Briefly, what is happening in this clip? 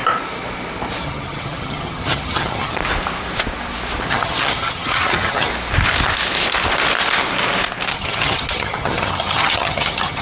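Palm-fibre mounting brush stroked briskly over damp paper on a glass sheet.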